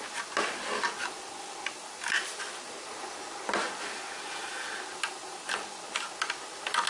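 Plastic building-brick toy vehicle being handled: light, irregular clicks of its plastic parts. The loudest comes about two seconds in, with a quick cluster of clicks near the end.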